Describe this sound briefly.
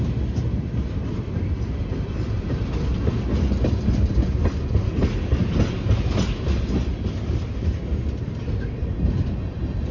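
A train passing close by.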